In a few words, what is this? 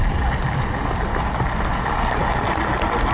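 applause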